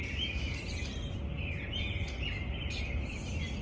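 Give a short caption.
Early-morning dawn chorus: many songbirds singing at once, with dense overlapping high-pitched calls that never let up, over a steady low rumble.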